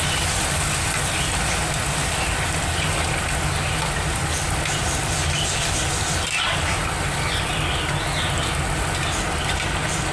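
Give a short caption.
A puri deep-frying in hot oil in an aluminium pan: a steady sizzle.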